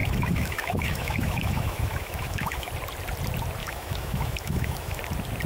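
Small wind-driven waves lapping and splashing irregularly against a plastic kayak's hull, over a low wind rumble on the microphone that eases off in the middle and picks up again near the end.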